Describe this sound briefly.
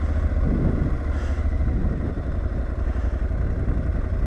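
Aprilia Tuareg 660's parallel-twin engine running at low revs as the motorcycle rolls down a packed-snow and icy trail.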